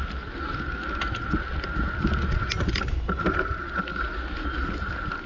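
Mountain bike ridden slowly over a muddy, rutted dirt track, heard from a camera mounted on the bike: a steady low rumble of tyres and wind with scattered knocks and rattles from the bike over bumps, and a thin steady high tone running underneath.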